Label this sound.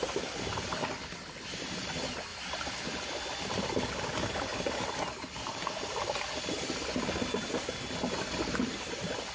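drill mixer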